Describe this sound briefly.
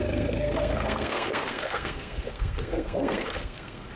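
A baby Asian elephant splashing and sloshing water in a plastic tub with its trunk and feet.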